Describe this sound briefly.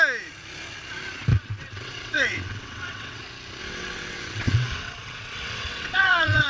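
Enduro dirt-bike engines running and revving in short bursts on a rough trail, pitch rising and falling with the throttle, with several sharp knocks and clatter as the bikes bang over rocks and ruts.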